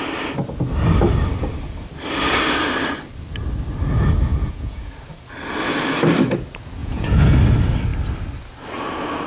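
A man breathing heavily close to the microphone: about six slow breaths, one every second and a half or so. Between them come a few light ticks as a pencil and a metal combination square are set against the wood.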